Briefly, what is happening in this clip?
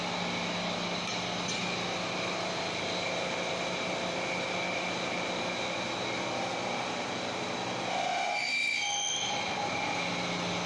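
Surface grinder running.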